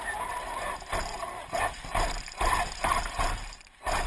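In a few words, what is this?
RC truck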